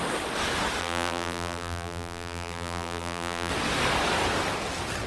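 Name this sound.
sea waves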